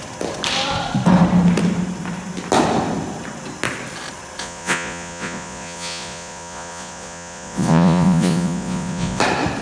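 Cricket practice in an indoor net: a bowling machine firing balls, its two loudest thuds about six and a half seconds apart and each followed by a brief low hum. Each is followed about a second and a half later by a sharp knock of bat on ball, with lighter knocks in between.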